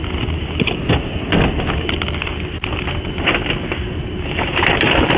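Scattered light clicks and taps, with a quick flurry of sharp clicks near the end, over a faint steady low hum.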